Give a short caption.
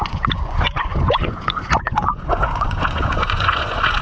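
Water sloshing and gurgling close around the camera at the surface, with irregular splashes and knocks.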